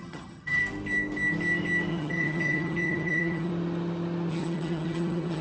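LG microwave oven being set and started: one keypad beep, then a run of short high beeps as the time is keyed in. The oven then comes on with a steady low hum.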